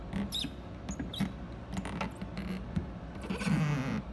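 Plastic quarter-inch elbow fitting and thin tubing being worked into the storage jar's plastic lid: a run of small clicks and squeaks, with a longer scraping rasp about three seconds in.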